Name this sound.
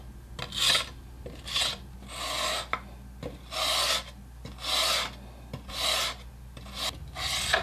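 sandpaper sharpening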